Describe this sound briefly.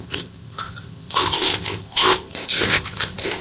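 Close-miked chewing and crunching of KFC Hot & Crispy fried chicken, the crisp coating crackling sharply with each bite.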